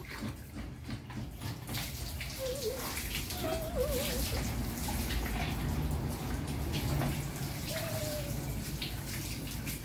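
Water poured from a plastic scoop over a small dog during its bath, splashing and trickling off its wet fur, with a few faint short whines.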